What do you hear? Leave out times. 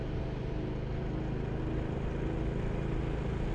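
Small step-through motorcycle's engine running at a steady cruising speed, mixed with the rush of wind on the microphone.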